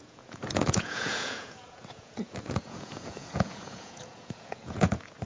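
A few short, sharp clicks and taps on a laptop over quiet room noise.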